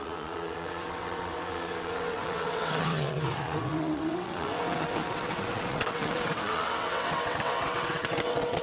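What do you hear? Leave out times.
LS V8 engine of a Holden Commodore held at high revs through a burnout, rear tyres spinning on the pad.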